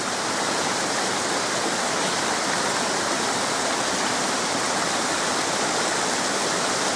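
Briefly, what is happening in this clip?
A small woodland stream splashing down a mossy bank in little cascades.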